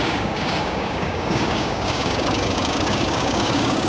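Diesel locomotive engine running steadily and loudly close by. It cuts off suddenly near the end.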